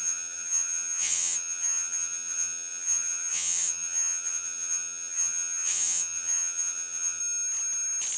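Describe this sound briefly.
A loud, steady, high-pitched tone over hiss.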